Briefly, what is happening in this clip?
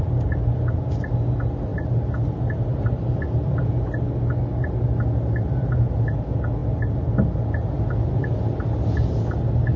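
Inside a car cabin: the steady low rumble of the engine and road.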